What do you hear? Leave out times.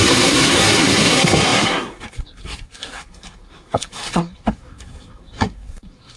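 A power tool's motor runs with a loud hiss and a steady hum.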